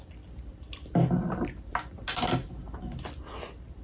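Small glass hot-sauce bottle having its cap twisted open: a few sharp clicks and scrapes, the loudest about a second in and another just past two seconds.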